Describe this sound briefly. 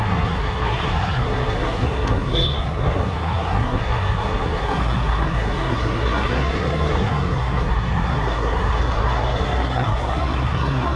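Steady rumble and road noise of a vehicle driving through traffic.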